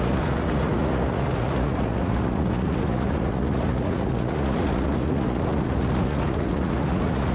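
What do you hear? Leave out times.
Steady, loud rush of freefall wind buffeting the camera microphone of a skydiver falling at terminal speed.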